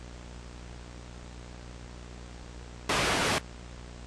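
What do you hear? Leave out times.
Steady electrical hum with a faint hiss.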